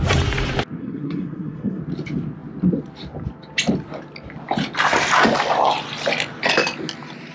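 Water sloshing and splashing around a bass boat, with scattered light knocks and clicks. A louder rush of noise cuts off suddenly about half a second in.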